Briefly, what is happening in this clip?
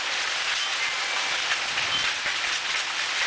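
Torrential wind-driven rain from a severe thunderstorm, a loud, dense, steady hiss.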